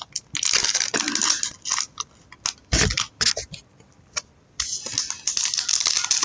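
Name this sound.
plastic wrapper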